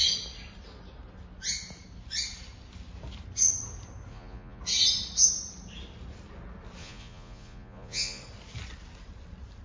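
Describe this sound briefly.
Short, high bird chirps, about nine of them at uneven intervals, a few sliding down in pitch, over a faint steady low hum.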